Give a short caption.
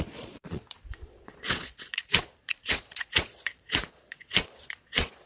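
A fire being lit in dry grass and fluffy tinder: a long run of sharp, irregular clicks and crunches as the tinder is worked by hand.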